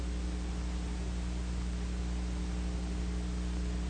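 Steady hiss with a low mains hum, the background noise of an old film soundtrack. No other sound stands out.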